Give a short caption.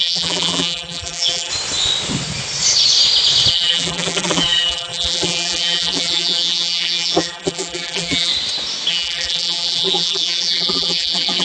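Birds calling.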